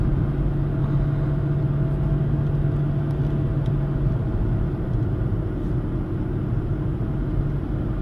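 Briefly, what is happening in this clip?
Steady engine drone and tyre road noise inside a Mercedes-Benz car cruising along a road.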